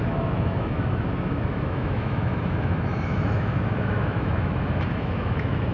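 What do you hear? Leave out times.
Steady low rumble of an idling engine.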